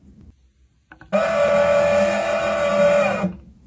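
A small electric motor whirring at a steady pitch for about two seconds, starting suddenly and then stopping; it is much louder than the light handling sounds around it.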